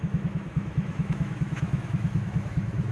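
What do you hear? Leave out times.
Suzuki Raider motorcycle engine idling with a steady, even low pulse, running on oil treated with Restor Oil Mechanic additive.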